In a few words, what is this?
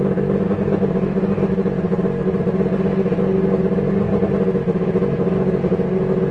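racing car engine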